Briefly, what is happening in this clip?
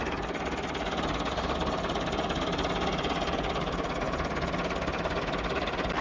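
IMT 577 DV tractor's diesel engine running steadily, the tractor working a three-shank subsoiler.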